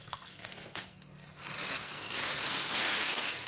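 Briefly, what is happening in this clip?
Leafy branches and dry grass rustling and crackling as they are pulled off a wire-mesh catfish trap.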